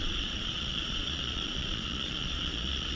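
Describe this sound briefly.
Chorus of frogs in nearby rice paddies at night, a steady unbroken high-pitched calling that never swells or fades.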